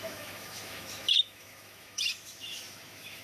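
Budgerigars chirping: a few short, sharp high chirps, the loudest a little under one and a half seconds in and another nearly a second later, over a steady background hum.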